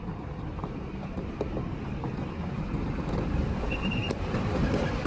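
Tata truck rolling slowly across loose gravel toward and past, its diesel engine running and its tyres crunching the stones, growing louder as it nears. A brief high squeal sounds a little past three and a half seconds in.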